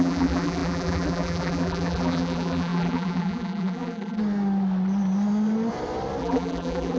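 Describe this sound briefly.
Race car engine heard from inside the open cockpit.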